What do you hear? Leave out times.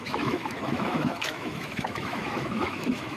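Water sloshing and lapping at a boat, with wind on the microphone and a few sharp knocks scattered through.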